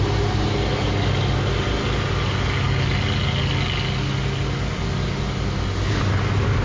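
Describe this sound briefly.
Lawn mower engine running steadily, its drone swelling and fading as it moves around the yard.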